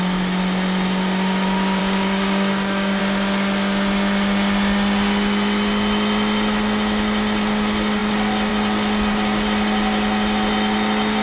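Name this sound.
motorcycle engine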